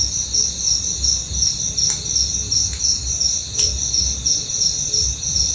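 A cricket chirping steadily in the background, about four or five pulses a second, with a few faint clicks as a piston ring is worked into its groove by hand.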